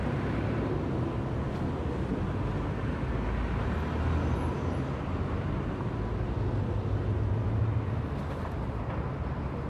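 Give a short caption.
Street traffic: a steady wash of vehicles running and passing.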